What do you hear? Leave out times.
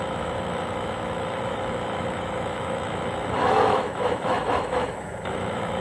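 The DC 775 electric drive motor and onboard water pumps of a radio-controlled model fishing boat running, heard from aboard the model: a steady motor whine with a hum.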